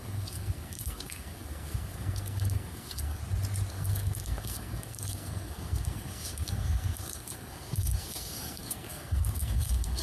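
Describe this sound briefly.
Sticky pink slime stretched and squeezed by hand, giving faint scattered clicks and squishes.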